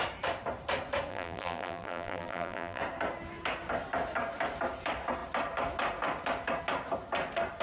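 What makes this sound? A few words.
knife chopping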